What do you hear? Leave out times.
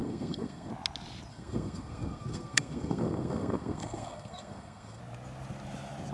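Wind buffeting the microphone in gusts, with a few sharp clicks as the RC helicopter is handled.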